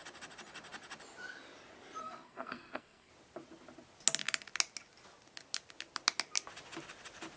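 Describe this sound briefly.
Small hard clicks, taps and scrapes of a cast resin knob and a hex key being handled and fitted onto a control shaft on a tube tester's metal panel.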